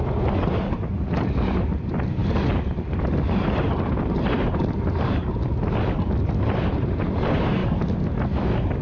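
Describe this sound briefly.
Freight cars rolling directly over a microphone between the rails: a loud, steady rumble of steel wheels on rail with a repeating clatter as the wheelsets pass, and wind from the passing cars buffeting the microphone.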